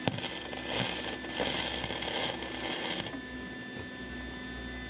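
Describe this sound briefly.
Flux-core wire-feed welder arc.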